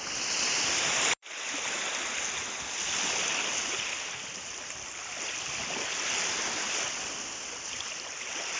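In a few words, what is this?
waves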